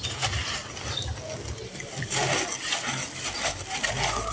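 Dry red sand-cement crumbled and crushed in bare hands, with crackly crunching and grit and dust pattering down in many small clicks, thickest around the middle.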